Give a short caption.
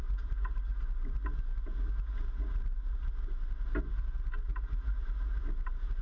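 Sportfishing boat's engines running steadily, a constant low rumble, with water churning at the stern.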